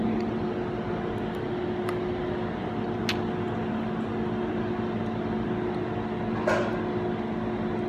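Steady electrical appliance hum, several level tones over a hiss, with a few short clicks.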